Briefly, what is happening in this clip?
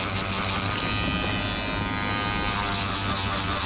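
Tattoo machine running with a faint, steady electric buzz while shading with light grey wash.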